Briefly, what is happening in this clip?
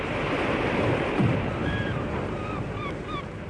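Surf washing on a beach.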